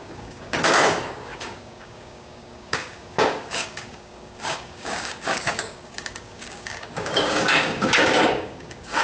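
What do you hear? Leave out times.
Irregular knocks, clanks and scrapes from hand tools and sheet metal being handled during body-panel work, over a faint steady hum.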